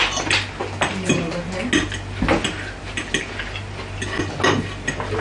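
Forks clicking and scraping against plates as two people eat noodles, in irregular light clicks, over a steady low hum.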